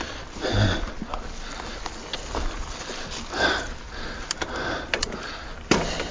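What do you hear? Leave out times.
Mountain bike ridden uphill on dirt forest singletrack: tyre noise and small rattles and clicks from the bike.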